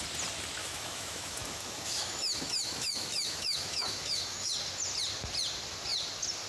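A bird calling outdoors: a fast series of short, high, downward-slurred notes, about three a second, starting about one and a half seconds in and lasting some four seconds, over a steady hiss of open-air background.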